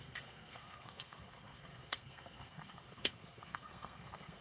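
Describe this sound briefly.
Water trickling steadily, under a steady high-pitched tone, with about half a dozen sharp knocks spread through it that are the loudest sounds.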